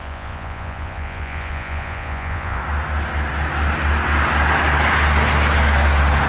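A vehicle passing, its rushing noise swelling over a few seconds and loudest near the end, over a steady low hum.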